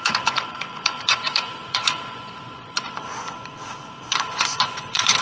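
Computer keyboard typing: quick runs of sharp key clicks in several short bursts with pauses between them.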